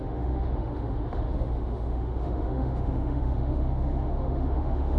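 Car driving on a city street, its engine and road noise heard from inside the cabin through a dashcam microphone as a steady low rumble.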